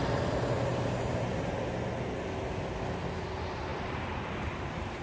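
Steady outdoor background noise with no distinct events, easing down slightly.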